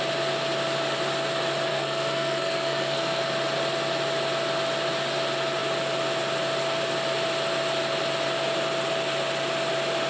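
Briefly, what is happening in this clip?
Crane truck's engine running steadily with its hydraulic pump, a constant droning hum under a steady high whine.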